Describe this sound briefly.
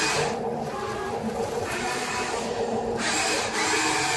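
Electric gear motors of a Huina RC model excavator whining as the machine works.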